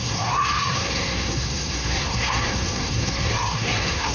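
Tomahawk steak sizzling steadily as it cooks, with faint voices in the background.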